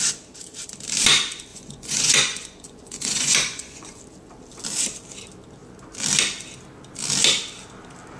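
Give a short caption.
Knife slicing a peeled onion directly on a granite countertop.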